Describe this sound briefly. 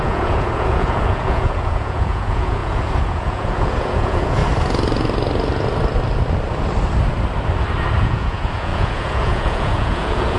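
Wind buffeting the microphone of a camera moving at cycling speed, a steady low rumble with road and tyre noise mixed in.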